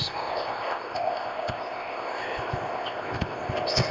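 A basketball being dribbled on a hardwood court, a few separate thumps, with brief sneaker squeaks scattered through.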